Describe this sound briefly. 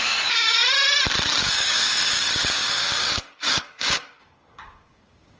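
Cordless drill running steadily as it bores a pilot hole in a rough-sawn ash board.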